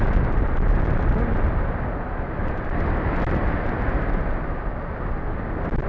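Wind rushing and buffeting over a helmet-mounted camera's microphone on a moving motorcycle, a loud low rumble with no clear engine note, easing a little in the middle.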